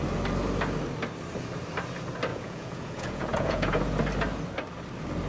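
JCB 3DX backhoe loader's diesel engine running, its low hum swelling and easing several times. Irregular sharp clacks and knocks run through it.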